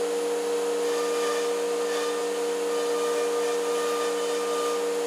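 Talent CNC router's spindle cutting a melamine sheet: a steady high whine over the hiss of the dust extraction.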